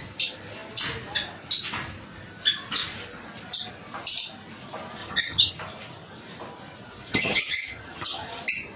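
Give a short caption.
Caged small parrots giving many short, sharp, high-pitched chirps in quick succession, in small clusters with brief pauses between them.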